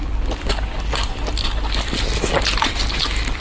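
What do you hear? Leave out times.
Close-miked eating: biting into and chewing a pan-fried bun.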